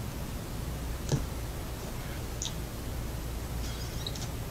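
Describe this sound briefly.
A man breathing while smoking a cigarette.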